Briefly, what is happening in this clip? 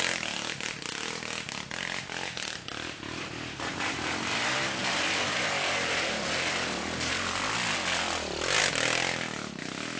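ATV engines running and revving hard.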